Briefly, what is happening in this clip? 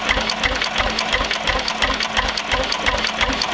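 1918 Lister P type 6 hp single-cylinder stationary engine running steadily, with an even, fast beat of firing strokes.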